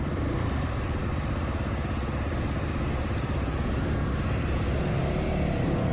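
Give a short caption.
Husqvarna dirt bike engine running while riding over sand, its pitch rising and falling with the throttle, with wind rush on the microphone.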